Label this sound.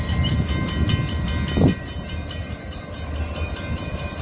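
crossing bell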